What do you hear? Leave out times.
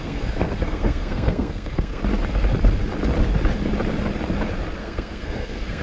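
Electric mountain bike riding over a dirt trail: a steady rumble of tyres on the ground, broken by frequent clicks, knocks and rattles from the bike.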